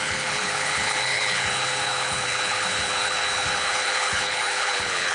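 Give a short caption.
Small petrol engine of an engine-driven power sprayer starting up.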